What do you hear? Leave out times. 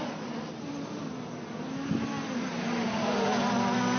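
Armattan 290 quadcopter's brushless motors and propellers buzzing in flight, the pitch swinging up and down with the throttle during acro manoeuvres.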